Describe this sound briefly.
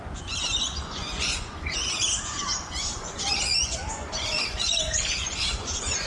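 Small bush bird of an unidentified species singing.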